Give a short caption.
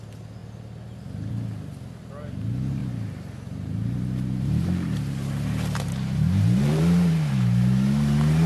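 Jeep Wrangler JK engine revving up and down again and again as the 4x4 crawls up a rutted, rocky trail on open diffs.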